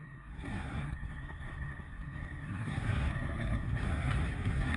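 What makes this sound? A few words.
wind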